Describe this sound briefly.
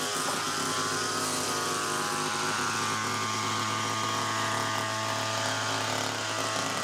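A car's engine and road noise heard while driving: a steady low drone with an even hum and a hiss of tyre and wind noise.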